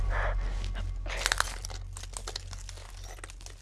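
Gritty scraping and crunching of a body dragging itself across asphalt, with small clicks and two short scuffs. A low drone fades away underneath.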